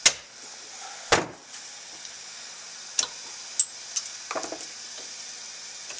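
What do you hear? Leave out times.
Hammer blows on a punch set in the bore of a Kawasaki KX250 Unitrack linkage rocker, driving at rusted needle bearings.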